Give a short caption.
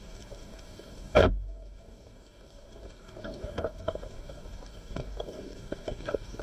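Underwater sound on a coral reef: a steady low rumble with many small scattered clicks and crackles.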